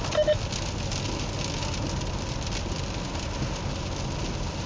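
Steady low drone of engine and road noise inside the cabin of an Opel Zafira Tourer cruising in sixth gear at about 85 km/h, its A20DT 2.0 CDTI diesel at low revs.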